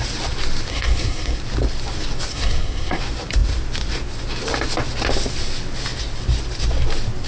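Soft handling noise of a cotton crochet wallet being worked by hand with a small crochet hook to pull yarn ends inside. A few faint clicks and light bumps come and go.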